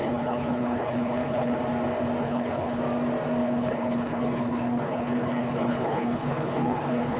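Live dark-ambient drone: a dense, steady wash of rumbling noise with a held low hum and a few sustained higher tones on top.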